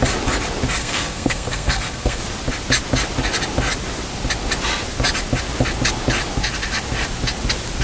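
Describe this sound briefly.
Centropen marker writing on paper: many short, irregular strokes as figures and symbols are written, faint.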